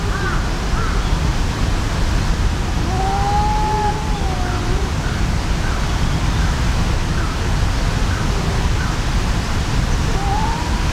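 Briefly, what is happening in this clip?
Cats' drawn-out threat yowls in a standoff before a fight.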